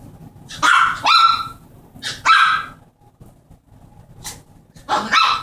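Yorkshire terrier barking in short, sharp, high-pitched barks at a new dog bed it is fighting: a quick pair, a single bark, then another quick pair near the end, with a few fainter barks between.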